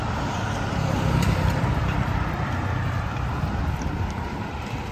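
Road traffic noise from cars going by on the street alongside: a steady low hum and rush, a little louder around the middle. Two short clicks come just after the start.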